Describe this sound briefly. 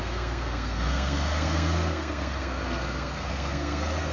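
Komatsu D53P bulldozer's diesel engine running hard.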